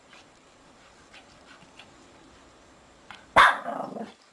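Shih Tzu puppy gives one sharp bark about three and a half seconds in, running straight into a short low growl, after a stretch of faint scratching as it digs in its plush bed.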